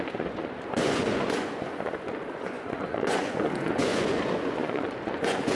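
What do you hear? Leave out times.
Fireworks going off without a break: many bangs and crackles overlapping.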